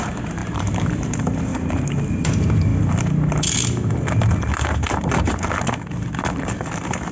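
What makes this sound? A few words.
plastic packaging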